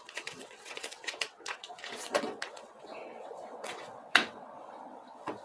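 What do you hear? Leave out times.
Small irregular clicks and taps of plastic and metal as new solenoids are pushed and twisted into a ZF6HP28 transmission valve body.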